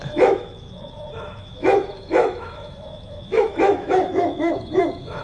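A dog barking repeatedly, about ten short barks in irregular groups, with insects chirping steadily behind.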